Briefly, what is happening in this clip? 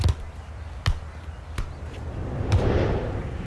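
Footballs being kicked and bounced off a player's feet and head.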